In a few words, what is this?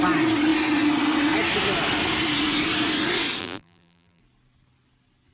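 blowtorch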